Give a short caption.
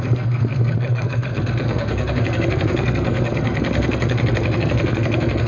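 Brother Entrepreneur 6-Plus PR670E six-needle embroidery machine stitching at speed: a fast, steady clatter of the needle bar over a constant motor hum.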